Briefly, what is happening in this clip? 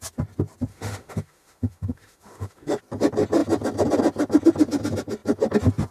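Hand-sanding a wooden knife block.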